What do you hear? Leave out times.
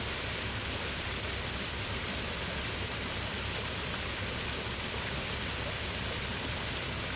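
Small waterfall spilling in many thin streams over stacked stone ledges into a shallow pool, a steady, even splashing.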